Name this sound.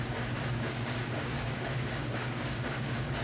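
background hum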